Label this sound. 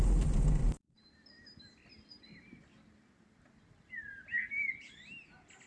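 car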